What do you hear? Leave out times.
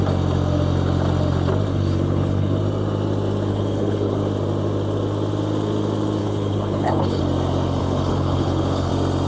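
Digger (excavator) engine running steadily as it digs a trench, its note shifting slightly a few times as the load changes, with a few brief knocks.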